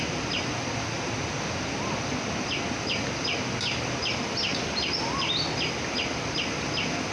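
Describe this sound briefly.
A bird calling.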